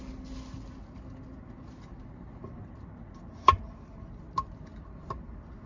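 Kitchen knife cutting small white potatoes on a wooden cutting board: three sharp knocks of the blade striking the board in the second half, the first the loudest.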